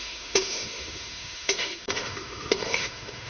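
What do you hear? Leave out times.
Metal spatula scraping and clinking against a metal wok, with irregular strokes, while stirring grated coconut and jaggery together.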